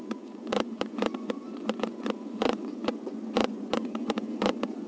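Bicycle riding over a wet, cracked asphalt road: steady rolling noise with irregular sharp knocks and rattles, a few a second, as the bike jolts over the rough surface.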